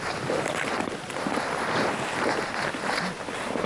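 Footsteps of a person walking through grass, soft irregular steps with rustling.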